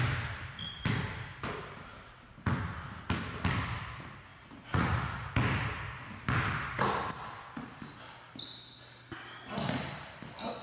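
Basketball bouncing on a hardwood gym floor, each bounce ringing out in the big room, irregular and roughly one a second, coming quicker near the end. Short high rubber-sneaker squeaks on the hardwood join in the second half.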